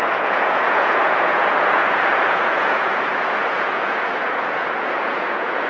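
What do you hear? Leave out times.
Airbus A380's four Engine Alliance GP7200 turbofans at approach power, gear down, passing low overhead.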